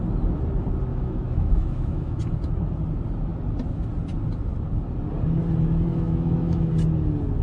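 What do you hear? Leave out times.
Inside the cabin of a 2021 BMW X3 30i driven on an open road: its turbocharged four-cylinder engine note rises and falls a couple of times over a steady rumble of road and tyre noise.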